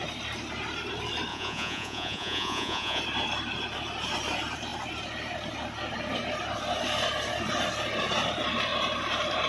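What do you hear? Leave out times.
John Deere 5405 tractor's three-cylinder diesel engine running steadily under load while it drives a Shaktiman rotavator, whose spinning blades churn the soil and chop banana plant stems and leaves into it.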